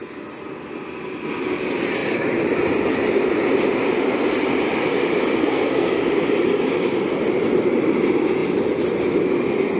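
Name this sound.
freight train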